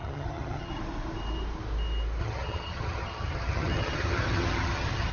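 Vehicle reversing alarm beeping steadily about twice a second over a loud, low engine rumble and street traffic.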